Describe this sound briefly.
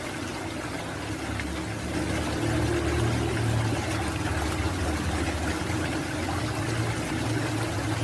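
Steady rush of water flowing through a stone culvert.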